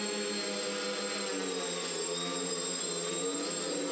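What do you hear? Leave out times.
Several Blade Inductrix FPV tiny-whoop quadcopters flying, their small motors and propellers making a steady whine. The pitch wavers up and down as the throttle changes, with several tones overlapping.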